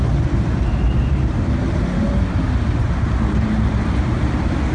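City street traffic: cars passing on a multi-lane boulevard, a steady wash of engine and tyre noise.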